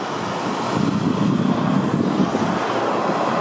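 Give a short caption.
Cessna 208B Grand Caravan's single turboprop engine and propeller droning as it descends to land, mixed with gusty wind on the microphone.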